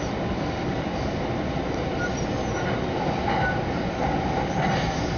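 Electric commuter train running, heard from inside a passenger car: a steady rumble of wheels on rail, with a few faint, short wheel squeals and a slightly louder stretch in the second half.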